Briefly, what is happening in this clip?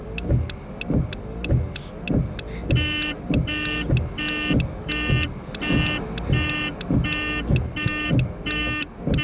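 Car alarm going off.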